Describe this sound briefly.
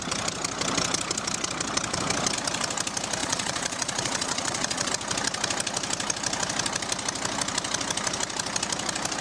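Five-cylinder radial engine of a 1941 Ryan PT-22 trainer running with a rapid, even beat as the plane taxis.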